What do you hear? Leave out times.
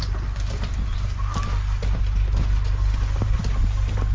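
Loaded wheelbarrow pushed along a stony dirt path: a steady low rumble of the wheel rolling, with scattered small knocks and clatters from the frame and load, and footsteps.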